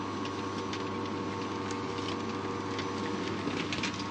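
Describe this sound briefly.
Fracino espresso machine running its pump with a steady hum while a shot is pulled.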